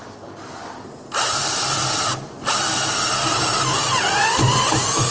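Cordless drill/driver driving a self-tapping screw into 1/16-inch steel. It runs for about a second, stops briefly, then runs again for about three seconds, its pitch dipping and recovering near the end.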